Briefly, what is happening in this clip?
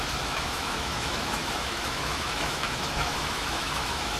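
Steady rain falling in a thunderstorm: an even hiss with a low rumble underneath and a few sharp drop ticks close by.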